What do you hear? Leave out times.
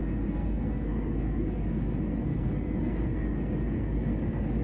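Cabin noise of an Airbus A321's CFM56-5B turbofan engines and the airflow during descent on approach: a steady rush with faint steady whining tones from the engines.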